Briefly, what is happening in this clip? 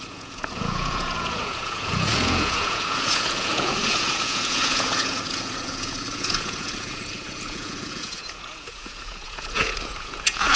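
Small outboard motor on an inflatable boat running steadily as the boat moves along the river, with water rushing past the hull.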